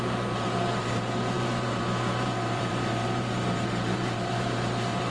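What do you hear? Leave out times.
Clicks and knocks of metal and wood being handled as a 2-inch bit is fitted and the drill press chuck is tightened.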